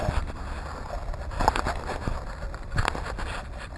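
Phone camera being handled and set down among dry leaves: soft rustles and a few crunches over a steady low rumble.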